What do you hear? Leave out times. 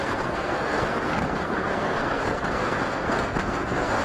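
Wind rushing over the microphone of a camera on a moving bicycle, a loud, steady roar, mixed with the sound of passing car traffic.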